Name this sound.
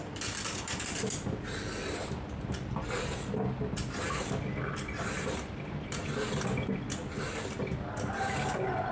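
rooster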